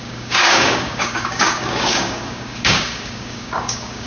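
Kitchen handling sounds: a few sharp knocks and scrapes, the loudest about a second in, then a fork clicking and scraping in a bowl as avocado is mashed. A steady low hum runs underneath.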